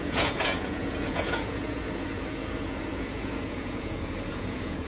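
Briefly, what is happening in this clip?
JCB 3CX backhoe loader's four-cylinder diesel engine running under load while the front loader bucket digs into a dirt pile.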